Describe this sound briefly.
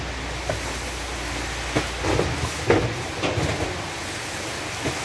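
Irregular knocks and thuds of cartons of cup drinking water being handled and unloaded, over a low steady rumble.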